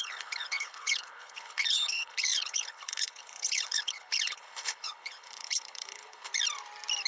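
Sped-up, very high-pitched chipmunk-like voices: quick squeaky chatter with scattered clicks and no low end.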